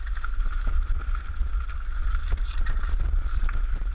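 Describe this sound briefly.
Wind rumbling on a helmet-mounted camera's microphone while riding a mountain bike fast down a dirt forest trail, with frequent knocks and rattles from the bike over bumps.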